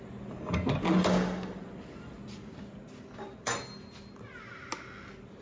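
A room door being opened and shut: a cluster of knocks and rattles about half a second in, then a single bang nearly three and a half seconds in. A wall light switch clicks once about a second later.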